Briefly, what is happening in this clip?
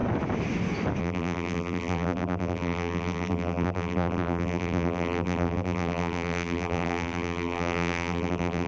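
Passenger train running through a tunnel, heard from inside the carriage: a loud, steady noise of wheels on rail and running gear, with no let-up.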